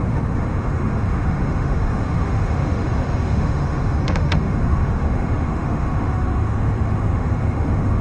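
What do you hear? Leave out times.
Steady low outdoor rumble of background noise, with one sharp click late on.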